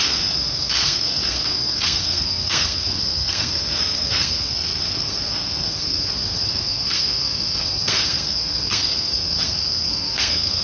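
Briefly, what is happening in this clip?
Steady high-pitched drone of insects in the forest, with scattered sharp clicks and snaps over it.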